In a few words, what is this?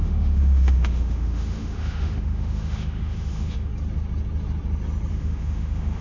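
car engine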